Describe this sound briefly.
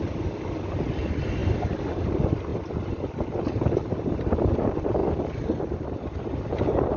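Wind buffeting the microphone on a moving motorcycle, a steady rushing noise that swells and dips, with road and engine noise underneath.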